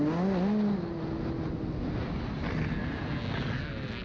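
Motocross bike engine revving hard, its pitch wavering up and down for about the first second, then settling to a steadier, lower note over a constant rush of wind and track noise.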